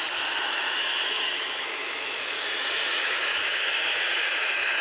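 Jet engines of a Boeing 737 airliner running at low taxi power as it turns on the runway, a steady hiss that grows louder about three seconds in as the aircraft swings nose-on toward the listener.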